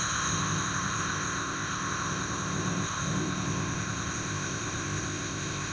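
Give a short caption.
Electric drill running steadily, spinning the wire to wrap a four-core alien clapton coil; its hum shifts in pitch a few times.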